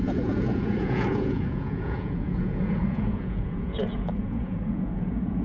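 Steady aircraft engine noise, an even rumble from jets running on the airfield, heard from inside a parked car.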